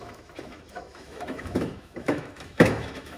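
Car rear bumper cover being pushed and knocked onto its clips, making several dull thuds and clunks, the loudest nearly three seconds in.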